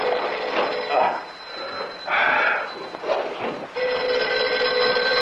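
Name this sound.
telephone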